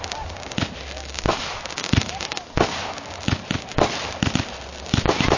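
Aerial fireworks bursting: a string of sharp pops and bangs at irregular intervals, coming faster near the end.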